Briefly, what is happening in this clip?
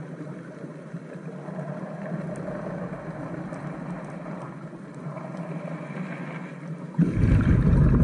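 Underwater ambient noise picked up by a camera in a dive housing.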